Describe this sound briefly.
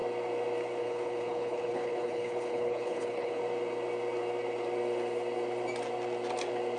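Sewing machine running with a steady hum while stitching through thick leather, stopping briefly a few times.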